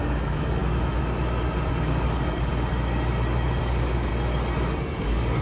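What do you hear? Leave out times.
Truck-mounted concrete boom pump's diesel engine and hydraulics running steadily as the boom is moved by remote control.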